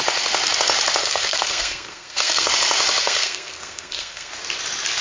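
Airsoft guns firing rapid bursts of shots, a fast clatter that breaks off briefly about two seconds in and grows sparser toward the end.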